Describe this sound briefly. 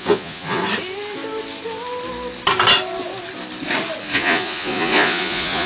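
Garlic chives and sliced glutinous rice cakes sizzling in hot oil in a large wok while a metal spatula stirs them, scraping and knocking against the wok a few times.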